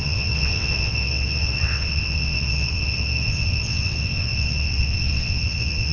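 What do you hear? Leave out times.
Steady, high-pitched insect chorus droning on one unchanging tone, with a low rumble underneath.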